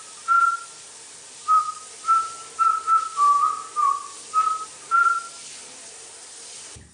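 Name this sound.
whistling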